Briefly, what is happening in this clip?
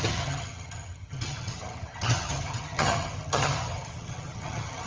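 Irregular thumps and smacks of gloved punches on a double-end bag, mixed with shuffling footwork on the floor.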